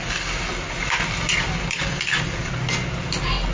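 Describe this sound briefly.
A spatula scraping and clicking against a stainless steel pan, irregularly throughout, as ground pork, diced potatoes and carrots are stirred, over a faint steady sizzle.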